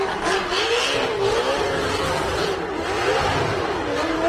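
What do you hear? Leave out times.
Car engine revving hard.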